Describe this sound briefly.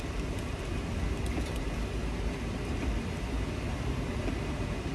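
Semi truck on the move, heard from inside the cab: a steady low rumble of engine and road noise.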